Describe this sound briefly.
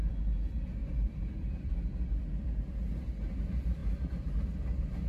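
Freight train of four-bay hopper cars rolling past, a steady low rumble.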